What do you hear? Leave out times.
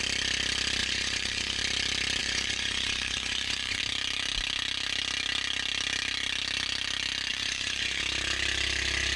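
Motorized outrigger boat's engine running steadily under way, loud and unchanging.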